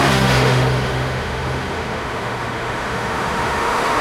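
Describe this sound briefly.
Road traffic on a wet city street.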